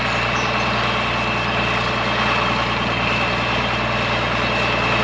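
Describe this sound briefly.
Farmall 1206 tractor's turbocharged six-cylinder diesel engine running steadily while pulling a hay rake.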